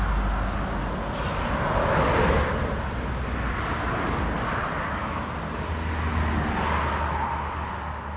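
Road traffic: several cars passing one after another, the tyre and engine noise of each swelling and fading, the loudest pass about two and a half seconds in, over a steady low rumble.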